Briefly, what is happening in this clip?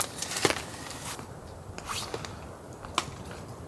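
Wood campfire crackling.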